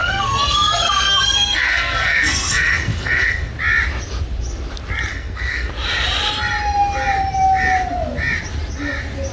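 Crows cawing: a steady run of short, harsh calls at about two a second. A longer wavering call comes near the start, and a long falling tone past the middle.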